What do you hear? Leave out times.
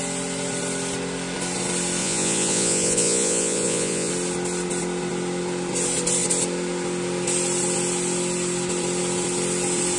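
Gravity-feed air spray gun hissing as it sprays finish onto wood, the hiss cutting out briefly several times when the trigger is let off. A steady low hum runs underneath.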